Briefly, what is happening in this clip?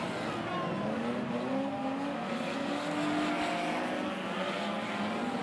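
Several banger racing car engines revving and running together, their pitches rising and falling as the cars accelerate and lift off, over steady tyre and track noise.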